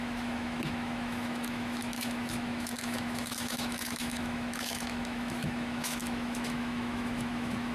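Glossy Stadium Club baseball cards being flipped through by hand: a scattered series of short clicks and slides as the cards are pushed past one another, busiest about halfway through, over a steady background hum.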